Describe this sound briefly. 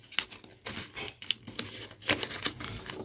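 Sheet of origami paper being folded and creased by hand, giving a string of soft, irregular crinkles and crackles.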